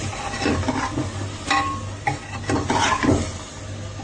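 Steel ladle stirring chopped vegetables in a pressure cooker pot, scraping and clinking against the pot several times, the loudest knock about halfway through. A low sizzle of the vegetables frying in oil runs underneath.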